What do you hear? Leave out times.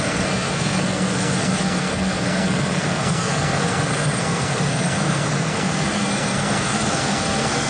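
Embraer ERJ-175 jet on the ramp with a loud, steady jet noise.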